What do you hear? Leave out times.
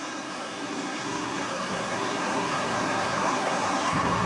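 Mazda MX-5 roadster with its 2.0-litre four-cylinder engine driving slowly past.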